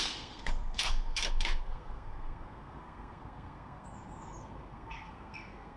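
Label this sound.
air rifle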